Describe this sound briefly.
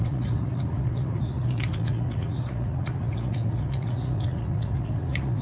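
A cat eating wet minced beef from a ceramic bowl.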